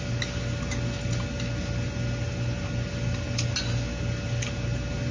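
Spoon and fork clicking lightly against a ceramic plate and bowl during eating: a few scattered ticks, the clearest a quick pair about two-thirds of the way in, over a steady low hum.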